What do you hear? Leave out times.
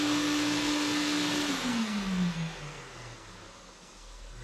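Lincoln Electric Mini Fume X-Tractor's brushed blower motor running on high with a steady whine and rush of air.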